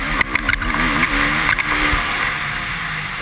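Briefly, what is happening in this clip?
Honda CRF250R's single-cylinder four-stroke engine revving up and falling back again and again as the bike is ridden hard round a motocross track, heard from on board over a steady rushing noise.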